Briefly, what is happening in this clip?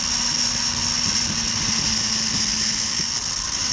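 Angle grinder with a cut-off wheel cutting into the steel shackle of a laminated padlock: a steady grinding noise over the motor's low hum, which sags and wavers under load.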